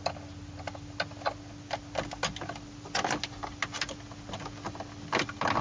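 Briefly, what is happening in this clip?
Irregular sharp clicks and light plastic knocks of wiring connectors and a dash trim bezel being handled and pressed into a Dodge Ram pickup's dashboard, over a steady hum.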